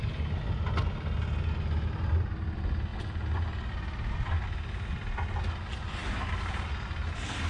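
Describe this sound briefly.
Bricklaying: a steel trowel scraping and tapping on mortar and clay bricks as they are laid, with sharp clicks.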